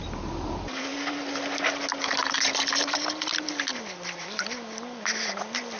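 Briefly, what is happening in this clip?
A motor's steady hum whose pitch dips and recovers several times, as with throttle changes.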